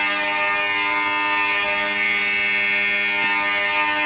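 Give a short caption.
Fire alarm horns sounding on a continuous (steady, not temporal) signal: a Federal Signal Vibratone horn together with an electromechanical horn, a very loud unbroken blare of several overlapping pitches.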